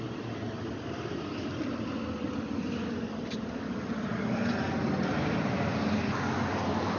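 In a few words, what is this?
vehicle engine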